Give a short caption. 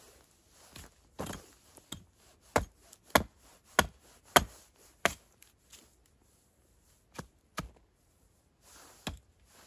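Hatchet chopping into a dry wooden branch.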